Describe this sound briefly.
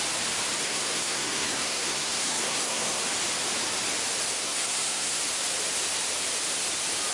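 Steady rushing of a stream and waterfall, an even hiss.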